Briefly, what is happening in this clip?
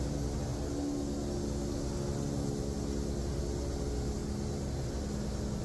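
The B-29 Superfortress's four Wright R-3350 eighteen-cylinder radial engines and propellers running at takeoff power through the takeoff roll, liftoff and initial climb, heard from inside the glazed nose. It is a loud, steady drone with a deep rumble and several low tones that drift slightly against each other.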